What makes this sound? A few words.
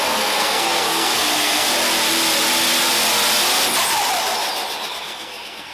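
tractor engine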